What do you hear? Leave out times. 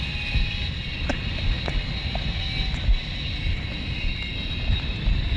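Zipline trolley pulleys rolling fast along the steel cable, a steady whine with one tone slowly falling in pitch, over heavy wind rumble on the microphone.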